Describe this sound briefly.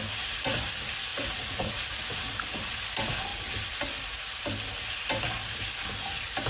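Chopped onion, bell peppers and spring onion sizzling as they are sautéed and stirred in hot oil in a pan, with a steady frying hiss and a few sharp taps or scrapes.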